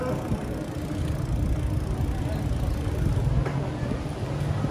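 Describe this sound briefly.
Outdoor street ambience on a pedestrian walkway: passers-by talking indistinctly over a steady low rumble.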